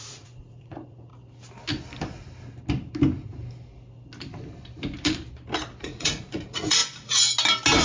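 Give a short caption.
Hand-cranked slip roll forming a sheet-metal muffler tube: scattered metallic clinks and knocks of the rollers and sheet.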